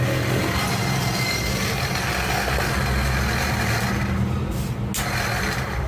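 Toyota power-steering DC motor, rebuilt as a drill with a chuck, running steadily with a low hum and whirr. Two sharp ticks sound near the end.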